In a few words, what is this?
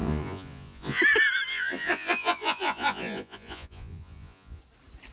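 truck bed impact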